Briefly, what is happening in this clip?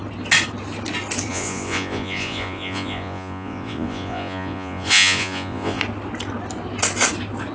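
Close-up eating of fried river snails: about a dozen short, sharp clicks and smacks at irregular intervals as the shells are handled and the meat is picked out with a toothpick and eaten.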